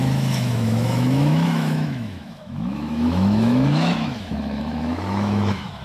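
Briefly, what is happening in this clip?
Off-road SUV's engine revving hard under load.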